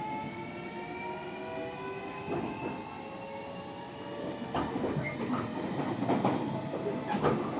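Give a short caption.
JR Kyushu 305 series electric train heard from inside motor car MoHa 305-105: the VVVF inverter and permanent-magnet traction motors whine in several tones that rise in pitch as the train accelerates.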